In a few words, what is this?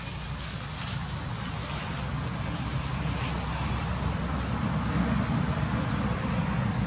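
rumble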